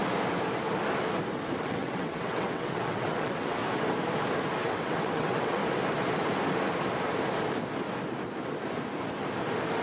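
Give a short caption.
Boeing Jetfoil hydrofoil ferry running foilborne at speed: a steady rushing noise from its gas-turbine waterjet propulsion and the spray thrown off behind it.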